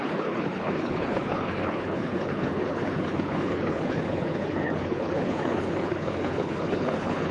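Miniature park train running along its track: a steady rumble and rattle of the open cars on the rails, over a low, even hum from the small locomotive.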